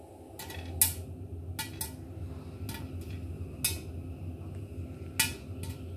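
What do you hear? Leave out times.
Popcorn kernels popping in a frying pan under a glass lid, each pop a sharp, separate click or ping against the lid.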